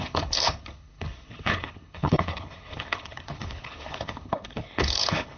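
Double-sided tape runner drawn along the edge flaps of a card box in short rasping strokes, with small clicks and taps of the card and the runner against the mat.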